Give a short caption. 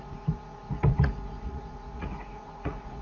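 Computer keyboard typing: a few separate keystrokes.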